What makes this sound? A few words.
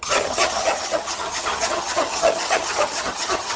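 strainer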